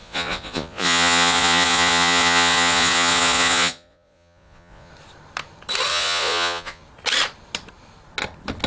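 DeWalt 20V MAX quarter-inch cordless impact driver hammering on a seized ATV wheel lug nut: one long burst of about three seconds, then three shorter bursts. It fails to break the nut loose, being a small driver not made for such bolts and running at quite low charge.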